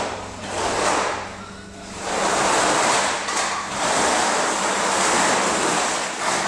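A sackful of scallops being tipped out onto a metal-topped table, the shells clattering and sliding over one another in a rushing stream that surges several times.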